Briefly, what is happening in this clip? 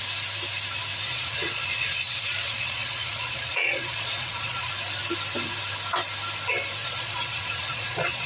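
Sliced bitter melon and beef sizzling in hot oil in a wok with a steady hiss while they wilt.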